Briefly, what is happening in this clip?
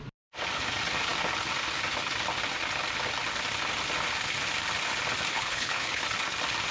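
Thin waterfall pouring onto stone slabs and rocks: a steady splashing hiss.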